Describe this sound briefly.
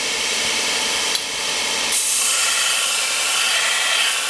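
Belt sander running.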